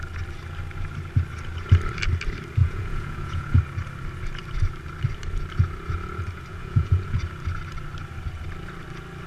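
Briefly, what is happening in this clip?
Motocross bike engine running under throttle, its pitch rising and falling with the revs.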